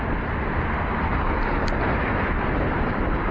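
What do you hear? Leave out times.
Wind rushing over the microphone of a camera on a moving bicycle, with road noise. A car passes in the next lane.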